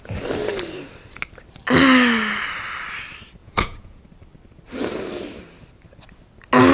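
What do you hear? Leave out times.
A child's voice making a series of breathy vocal sounds, sighs or groans rather than words, about five of them, each sliding down in pitch. Sharp clicks from handling come between them.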